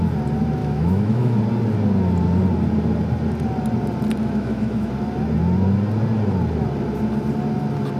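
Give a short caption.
A car's engine heard from inside the cabin during slow driving, its note rising and falling several times as the car speeds up and slows down.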